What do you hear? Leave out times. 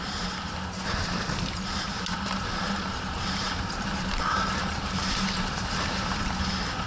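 Mountain bike rolling at pace on a dirt track: steady tyre and riding noise.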